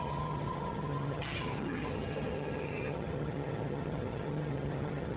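LIRR M7 railcar toilet flush cycle: a thin whine starts, then a loud rush of water for about a second and a half, over the train's steady hum. Another hissing rush starts near the end.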